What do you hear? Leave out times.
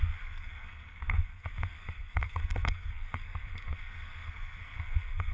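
Mountain bike riding fast down a leaf-covered dirt trail.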